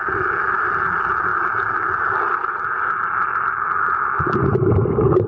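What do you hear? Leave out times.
Underwater ambience picked up by a camera held under water.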